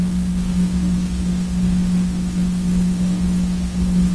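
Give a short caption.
Steady electrical hum: a loud, unchanging low buzz over a deeper drone.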